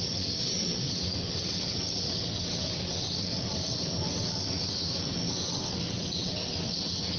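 Steady high-pitched chirring ambience over a low hum, with a few sharper ticks in the last second or so.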